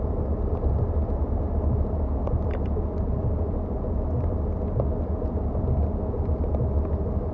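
Steady low rumble of blizzard wind buffeting the microphone, without letting up.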